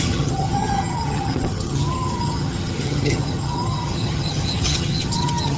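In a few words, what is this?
animal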